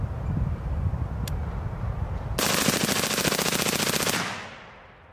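Suppressed Smith & Wesson M&P15 rifle with an FRT-15 forced-reset trigger firing one rapid string of shots, nearly two and a half seconds in, lasting under two seconds. The shots come so fast they run together into a near-continuous burst like full auto, though each shot is a separate trigger pull reset by the trigger mechanism. The burst fades out quickly after the last shot.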